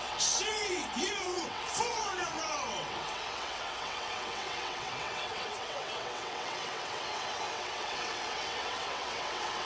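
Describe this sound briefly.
Ballpark crowd noise from a televised baseball game after a home run, heard through a TV speaker: a steady wash of crowd sound.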